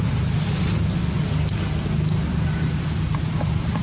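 Steady low outdoor rumble, with a few faint short high chirps.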